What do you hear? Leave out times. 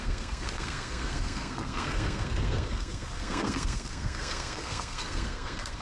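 Mountain bike riding over a dirt forest trail: tyres rolling and the bike rattling over the rough ground, with wind buffeting the microphone.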